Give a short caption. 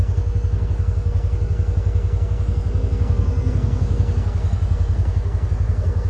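Vehicle engine idling, a steady low rumble heard from inside the cab.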